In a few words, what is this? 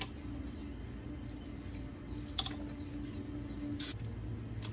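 ratchet wrench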